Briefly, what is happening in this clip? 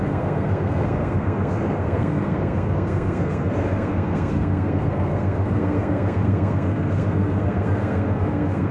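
Inside an MTR M-Train metro car running at steady speed through the tunnel: a continuous rumble of wheels on rail and running gear with a steady low hum.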